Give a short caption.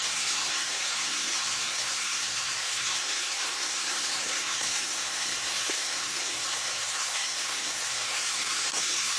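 A KATO 103 series model train running on its track.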